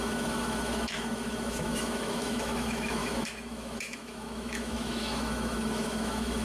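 Steady electrical hum with a few light clicks from a small screwdriver driving the screws that hold the circuit board in a Garmin GPS case. The hum dips a little past the middle and builds back up.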